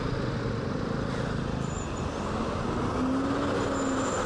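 Motorcycle riding through town traffic: steady engine and road noise with wind rushing on the microphone. A steady tone, lasting about a second, comes in a little past the middle.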